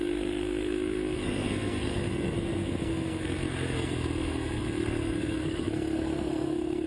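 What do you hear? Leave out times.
Motorcycle engine running on the move.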